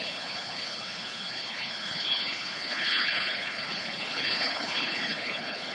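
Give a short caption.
A Boeing 727-227 Advanced's three Pratt & Whitney JT8D turbofans running as it taxis.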